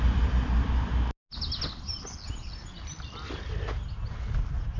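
Wind rumbling on the microphone, cut off abruptly about a second in. Then birds chirping and twittering over a lighter wind rumble.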